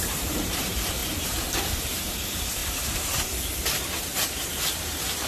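Foil-wrapped fish cooking on a barbecue grill: a faint steady sizzle with scattered small crackles.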